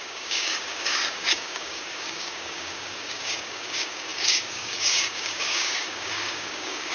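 A very sharp mini cleaver blade of 1070 carbon steel slicing through a sheet of paper in a string of short rasping strokes, about ten, one after another. The clean cuts show the keen edge.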